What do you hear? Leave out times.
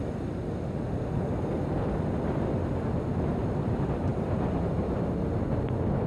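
Atlas V rocket's RD-180 first-stage engine in powered ascent.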